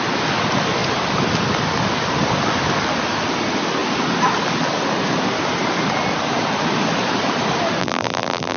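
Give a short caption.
Ocean surf washing onto a sandy beach.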